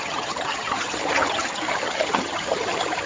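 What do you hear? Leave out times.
Shallow forest stream running over stones in a small riffle: a steady flow of rushing, trickling water.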